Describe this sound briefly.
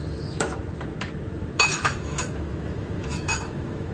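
Metal ladle clinking and scraping against a stainless steel pot while stirring chicken feet in simmering water, over a steady low bubbling noise.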